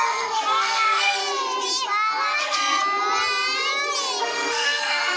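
A crowd of young children's voices, many shouting and calling out at once, dense and steady throughout.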